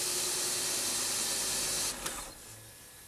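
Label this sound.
car engine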